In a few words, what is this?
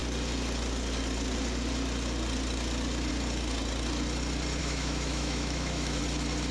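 sawmill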